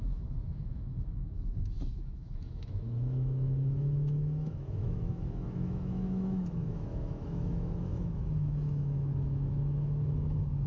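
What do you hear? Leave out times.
2018 Toyota Corolla LE's four-cylinder engine revving hard under acceleration, its pitch rising and falling in several surges, over a steady low road rumble.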